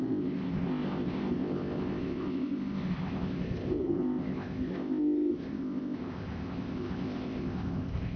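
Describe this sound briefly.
Honda motocross bike's engine revving up and dropping back over and over as it is ridden hard round a dirt track, close to a GoPro camera on the bike.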